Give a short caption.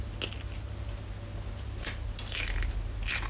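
Fingers poking and pressing a firm, clear liquid-glass slime in a plastic tub: faint, scattered sharp clicks and pops.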